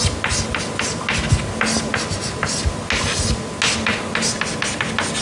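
Chalk writing on a blackboard: a quick, irregular run of faint taps and short scratches as each stroke of the formula is made.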